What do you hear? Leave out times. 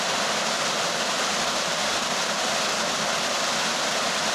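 Small mountain waterfall rushing steadily down a mossy rock face into a pool.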